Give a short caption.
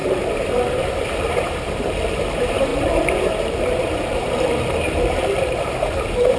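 Underwater swimming-pool ambience heard through a submerged camera: a steady muffled wash of water noise stirred by finned swimmers, with a couple of faint clicks.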